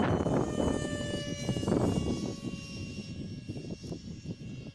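The Stringer 64 model aircraft's motor whining steadily at a high pitch overhead. Gusts of wind rumbling on the microphone are the loudest sound, strongest at the start and again about one and a half seconds in.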